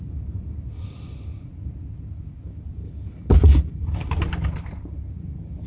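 A single sudden thump about three and a half seconds in, followed by about a second of rapid light ticking and rustling, over a faint low hum.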